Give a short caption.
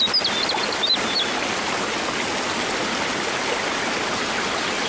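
Steady rushing noise of flowing water, like a stream.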